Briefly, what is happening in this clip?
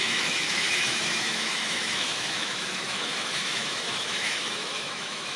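Model railway locomotive running on sectional track, its small electric motor and wheels making a steady whirring rumble.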